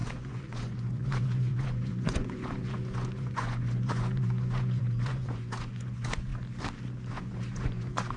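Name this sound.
footsteps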